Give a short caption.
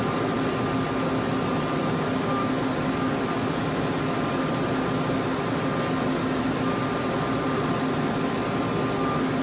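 CNC milling machine's spindle and small end mill cutting a metal mold cavity: a steady machine hum with a higher whine that comes and goes.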